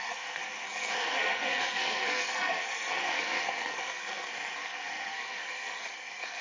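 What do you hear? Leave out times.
VEF Spidola 230-1 portable radio's loudspeaker giving static and hiss between stations while being tuned, with faint snatches of broadcast in the noise.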